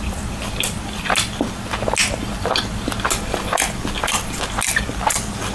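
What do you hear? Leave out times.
Close-miked eating sounds: a man chewing and biting a chicken roll (a paratha wrap with chicken filling).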